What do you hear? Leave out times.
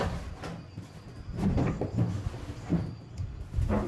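A frosting spatula and knife knocking and scraping against a foil-covered cake base and a plate while cream frosting is spread, in irregular taps and scrapes with no steady rhythm.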